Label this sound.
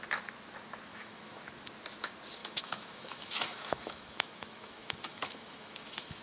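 crayons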